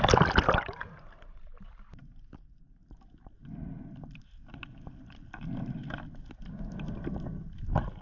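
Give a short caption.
Water sounds heard through a camera going under the surface.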